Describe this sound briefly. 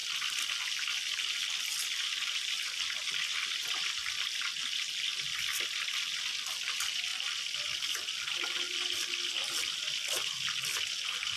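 Fish frying in hot oil: a steady sizzling hiss with scattered crackles and pops.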